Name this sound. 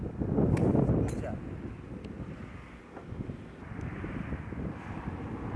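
golf club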